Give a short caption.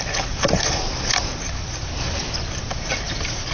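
Pine boughs rustling and crackling as they are pushed and wedged into a branch frame, with sharp snaps of twigs and needles.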